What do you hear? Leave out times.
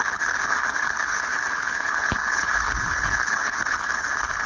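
Uptime MIG160 inverter MIG welder running self-shielded flux-core wire.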